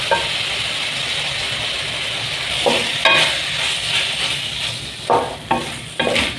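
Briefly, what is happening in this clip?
Raw minced meat (qeema) sizzling in hot oil and fried masala in a metal pan, with a wooden spatula scraping and knocking against the pan as it is stirred.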